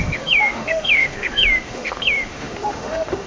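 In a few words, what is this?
bird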